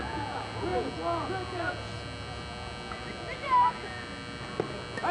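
Spectators talking and calling out at a youth baseball game, over a low hum that fades about two seconds in. A single sharp knock comes a little before five seconds in.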